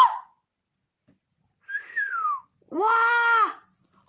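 A person's excited, drawn-out exclamations like "ouah" and "wow": three high-pitched cries, the first rising and falling, the second sliding down, the last held level for about a second. Between the cries there is almost nothing to hear, not even wind noise.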